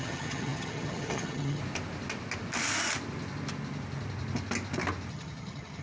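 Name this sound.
electric screwdriver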